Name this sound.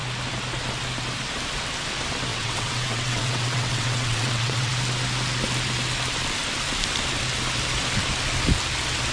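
rain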